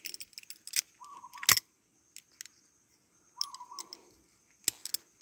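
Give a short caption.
Handheld pruning shears clicking and snipping through jackfruit twigs.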